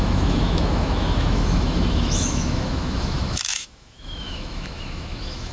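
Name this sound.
birds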